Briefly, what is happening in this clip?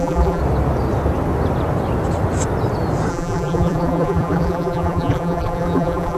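Outdoor ambience: a steady low background noise with small birds chirping briefly and often throughout.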